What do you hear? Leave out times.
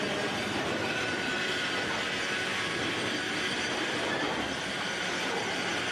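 Container freight wagons rolling past at close range: a steady rumble of steel wheels on the rails that grows louder.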